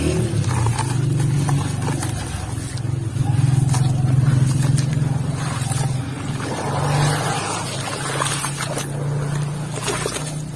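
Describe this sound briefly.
Hands squeezing and squishing wet red-dirt mud in a plastic basin of muddy water, over a steady low hum.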